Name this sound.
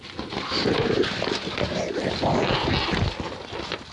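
plastic bag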